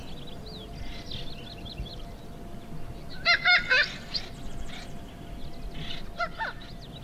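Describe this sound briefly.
A flock of parrots calling.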